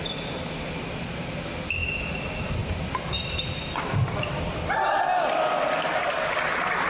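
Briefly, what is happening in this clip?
Badminton doubles rally in a large indoor hall: sharp racket hits on the shuttlecock and brief shoe squeaks on the court.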